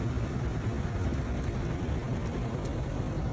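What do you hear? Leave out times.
Automatic car wash working over the car, heard from inside the cabin.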